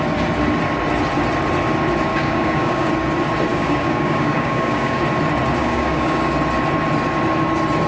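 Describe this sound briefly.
Metal shaper running steadily while cross-knurling steel cutter pads with a knurling wheel.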